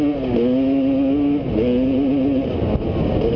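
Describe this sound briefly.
2001 Honda CR500's single-cylinder two-stroke engine being ridden hard, its pitch climbing and dropping again and again as the rider runs through the gears.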